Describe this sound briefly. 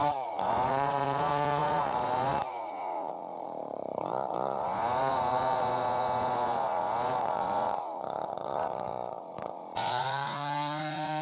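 Two-stroke chainsaw cutting into a large log, its engine pitch rising and falling as the chain bites and frees in the wood.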